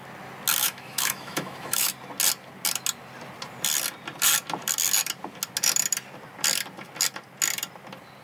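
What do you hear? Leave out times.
Hand ratchet clicking in short runs of rapid clicks as it starts screws that hold a plastic wheel-well liner.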